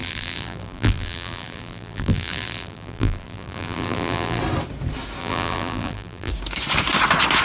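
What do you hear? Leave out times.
A sheet of origami paper being folded and creased by hand on a tabletop.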